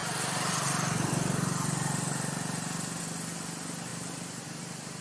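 A motor vehicle passing by off-camera: a steady engine hum that swells to its loudest about a second in, then slowly fades away.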